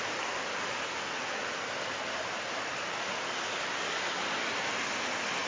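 Creek in flood, running high and fast: a steady rush of muddy whitewater.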